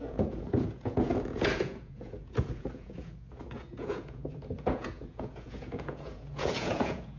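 Cardboard toy box with a plastic window being handled and opened: a run of knocks and taps as the box is turned and its flap worked, then a longer rustling scrape near the end as the insert slides out.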